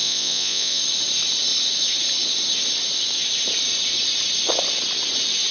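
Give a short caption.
Daytime rainforest insect chorus: a dense, steady high-pitched shrilling and buzzing from many insects at once.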